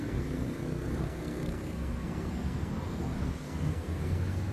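A motor vehicle's engine running, a low steady hum that settles onto one deeper tone near the end.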